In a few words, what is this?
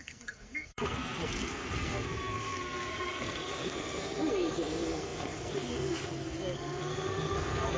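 animal calls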